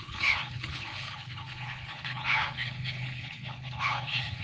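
A few short animal calls, about half a second, two and a half and four seconds in, the last a pitched call, over a low steady hum.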